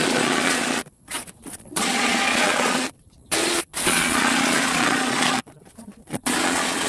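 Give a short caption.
Cordless jigsaw cutting through 3 mm plywood, its motor and reciprocating blade running steadily in long runs. It stops and restarts several times.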